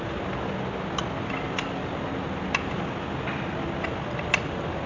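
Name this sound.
hand tool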